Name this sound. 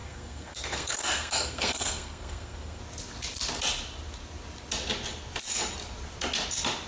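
hand tools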